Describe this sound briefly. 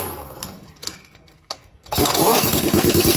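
Pneumatic impact wrench hammering in bursts, tightening the wheel nuts on a truck's aluminium wheel.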